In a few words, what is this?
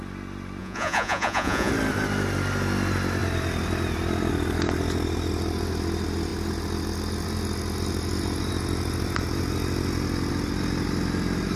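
motorcycle engine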